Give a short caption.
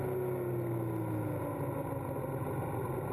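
Ducati L-twin motorcycle engine heard from on board while riding, its pitch rising and falling with the throttle.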